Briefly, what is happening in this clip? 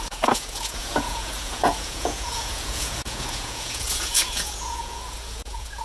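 A few sharp metallic knocks and clinks.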